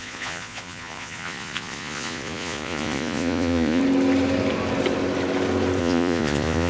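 A motor engine running, growing louder over the first few seconds and then holding steady.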